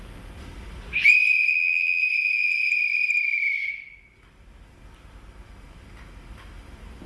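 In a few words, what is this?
whistle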